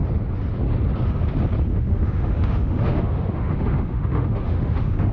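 Wind buffeting the microphone, a steady, loud low rumble.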